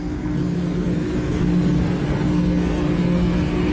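EMU3000 electric multiple unit pulling out of the station: a steady low hum of the traction equipment over the rumble of the cars moving past, growing a little louder as the train gathers speed.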